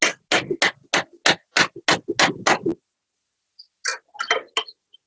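A quick run of about nine sharp metal knocks, roughly three a second, as a diesel injector nozzle holder clamped in a bench vise is tapped. A few fainter clicks of handling follow near the end.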